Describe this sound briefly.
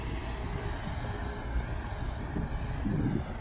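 A motor vehicle driving past on the road.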